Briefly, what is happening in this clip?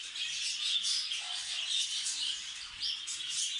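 Many caged budgerigars chattering and chirping at once, a dense, unbroken mass of high chirps.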